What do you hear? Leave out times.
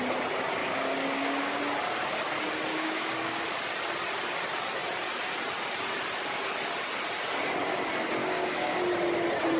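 Cammed LS3 6.2-litre V8 of a 2014 Camaro SS 1LE with headers and no catalytic converters, run on a chassis dyno with the rear tyre spinning on the roller.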